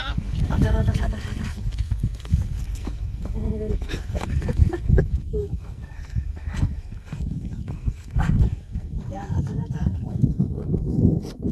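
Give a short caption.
Goats bleating several times.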